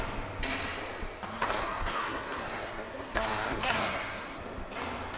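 Footsteps climbing a spiral staircase with wooden treads on a metal frame, a thud at each step, roughly two steps a second.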